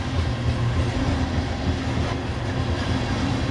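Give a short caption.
Norfolk Southern coal train's hopper cars rolling past close by: a steady, loud rumble and clatter of steel wheels on the rails.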